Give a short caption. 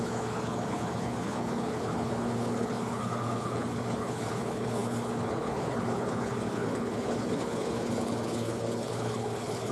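Several combine harvesters' engines running together in a demolition derby, a steady loud drone.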